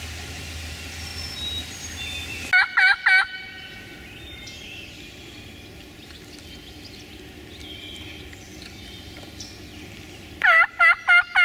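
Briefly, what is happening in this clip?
Wild turkey calling.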